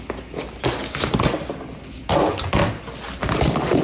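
Hard plastic storage bin being opened and its contents handled: a series of irregular knocks and clacks of plastic, some with brief rustling.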